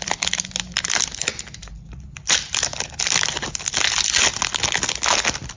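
Foil wrapper of a Mosaic Football trading-card pack being torn open and crinkled by hand: a rapid crackle of sharp crinkles, with a brief pause about one and a half seconds in.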